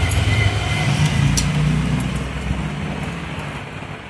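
Low rumble of a passing road vehicle that fades away, with a few faint clicks.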